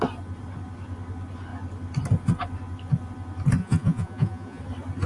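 Scattered light clicks and taps at a computer, mouse and keyboard, a few at a time with a small cluster near the middle, over a steady low electrical hum.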